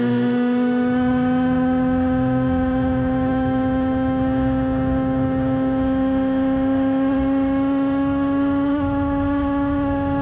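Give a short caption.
Kawasaki ZX-10R inline-four engine held at high revs through an SC Project aftermarket exhaust.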